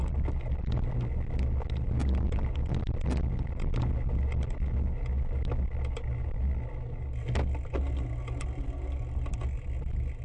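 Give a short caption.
Heavy low rumble of wind and vibration on a bike-mounted action camera's microphone as a cyclocross bike rides over bumpy grass, with frequent sharp knocks and rattles from the bike.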